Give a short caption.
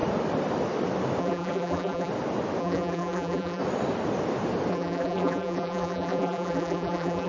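Mountain river rushing: a steady, even noise of flowing water.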